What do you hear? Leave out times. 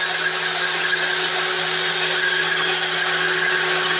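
Scattered clinks and taps of glassware.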